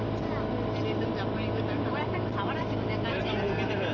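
Safari vehicle's engine running steadily with a low hum, with passengers talking faintly over it.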